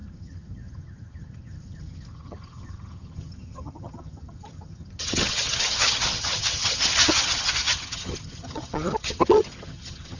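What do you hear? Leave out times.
Chickens clucking softly in short scattered calls while they forage.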